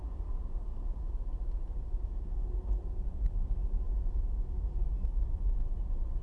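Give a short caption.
A car's engine and road rumble heard from inside the cabin while driving, a steady low rumble.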